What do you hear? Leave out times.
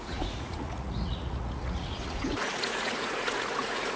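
Small woodland brook rushing over a cascade of logs and rocks.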